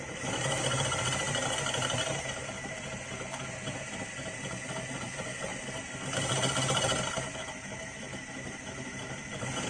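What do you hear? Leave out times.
Electric drill running steadily with a 14 mm masonry bit grinding slowly into a ceramic toilet-cistern lid to enlarge the hole. There are three short, louder, hissing spells.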